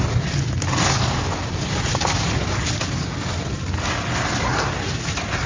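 Hands crumbling dry sand-cement chunks into a plastic tub: gritty crunching and the hiss of grit and powder pouring down, handful after handful, with a couple of sharp clicks as hard bits strike. A low rumble runs underneath.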